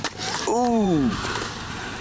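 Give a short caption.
Skateboard wheels rolling on concrete, with several sharp clacks of the board's deck hitting the ground as tricks are popped and landed.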